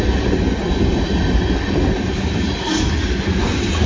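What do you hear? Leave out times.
Union Pacific mixed freight train's tank cars and covered hopper cars rolling past: a steady, loud rumble of steel wheels on rail, with an occasional click of wheels over the rail joints.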